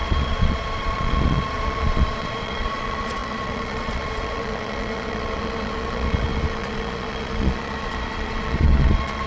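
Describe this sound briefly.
Hydraulic drive of a fire department aerial ladder platform running as the boom slews, giving a steady whine made of several constant tones. Irregular gusts of wind buffet the microphone.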